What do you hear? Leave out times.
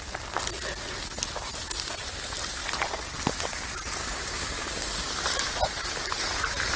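Footsteps on a gravel path: faint steady crunching and rustling as people and dogs walk.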